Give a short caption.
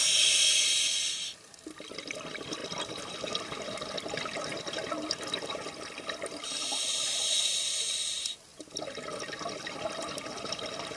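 Scuba diver breathing through a regulator underwater.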